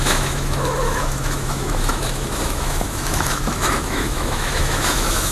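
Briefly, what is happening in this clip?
Thin plastic carrier bag rustling and crinkling as it is dragged over a wooden floor and grabbed at by a cat, with scattered light taps and scrapes.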